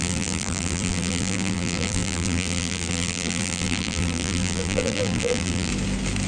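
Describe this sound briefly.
Sauce-coated chicken drumettes sizzling on a hot grill pan.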